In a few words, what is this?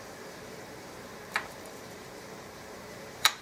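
click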